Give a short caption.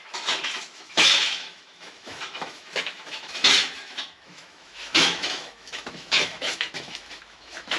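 Metal barred door being carried and set into a concrete doorway: irregular knocks and clatters of the metal frame against concrete and against itself as it is handled.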